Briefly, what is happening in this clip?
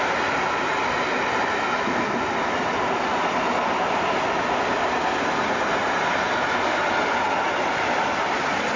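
Long intermodal freight train hauled by an electric locomotive rolling past: a steady, loud rumble and hiss of wagon wheels on the rails.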